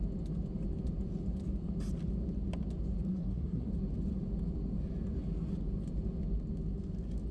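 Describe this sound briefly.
Steady low rumble of an Airbus A320 cabin while taxiing after landing: engines at taxi idle and wheels rolling on the taxiway, with a few faint clicks.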